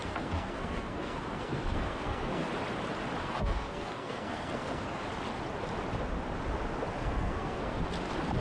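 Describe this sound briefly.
Rushing river water of class I–II rapids heard from a kayak on the water, with wind buffeting the microphone and occasional low thumps.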